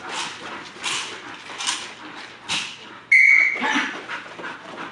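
Belgian Malinois giving one short, sharp, high yelp about three seconds in as it breaks from its down to chase the decoy. Before it, a steady run of swishing strokes, the decoy's bite suit as he runs off.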